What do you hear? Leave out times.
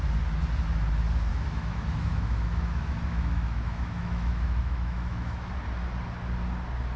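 Road traffic running along the street.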